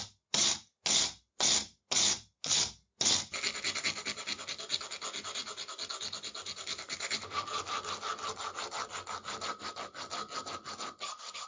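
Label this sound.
sanding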